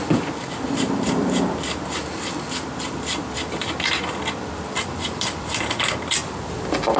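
Light clicks and scrapes of the side cover being unfastened and taken off a Holzfforma G660 chainsaw, with a louder clatter about seven seconds in.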